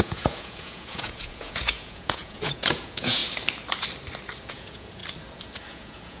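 Pokémon trading cards being handled and set down on a wooden table: a run of light clicks and slaps with soft rustling, thinning out over the last couple of seconds.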